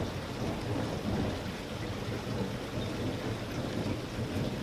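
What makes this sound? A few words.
rainstorm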